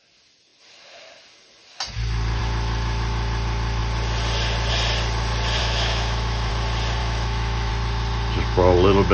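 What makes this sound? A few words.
airbrush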